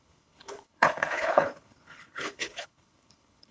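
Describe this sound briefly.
Metal slotted spoon scooping small wet fish out of a plastic bowl of soaking water: a few irregular scrapes and splashes with light clinks, separated by pauses.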